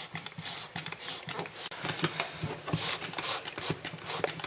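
Foaming hand-soap pump dispenser pressed again and again, giving a series of short, irregular squirts of foam into cupped hands, with light knocks from handling the bottle.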